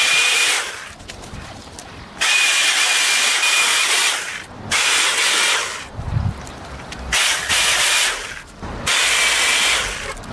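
Corded electric chainsaw cutting into the roots of an uprooted tree stump, in five bursts of a second or two each with a steady motor whine, eased off between cuts.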